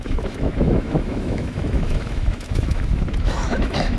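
Wind rushing over the microphone of an action camera on a mountain bike ridden fast down a dirt trail, with a steady low rumble from the tyres on dirt and scattered clicks and rattles from the bike.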